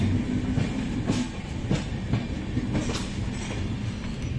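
Passenger train rolling out of a station, heard from an open coach doorway: a steady rumble with the clack of wheels over rail joints every second or so.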